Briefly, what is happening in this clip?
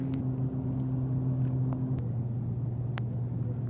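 A motor vehicle's engine runs with a steady low hum.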